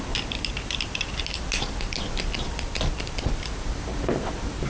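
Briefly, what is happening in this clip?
Small metal lens and shutter parts of an Agfa Isolette folding camera clicking and ticking as they are handled and worked at by hand, a few separate clicks.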